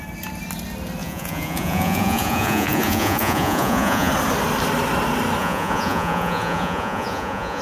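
A car driving past on a street: tyre and road noise swelling to a peak about three seconds in, then slowly fading, with a faint rising whine as it approaches.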